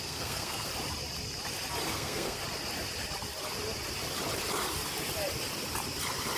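Seaside ambience: small waves washing on a sandy shore, wind buffeting the microphone, and indistinct voices of people close by, briefly a little louder about four and a half seconds in.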